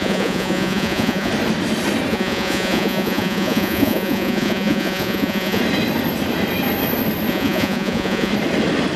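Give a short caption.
Freight train cars rolling past at steady speed: a continuous rumble of steel wheels on rail with clickety-clack over the joints.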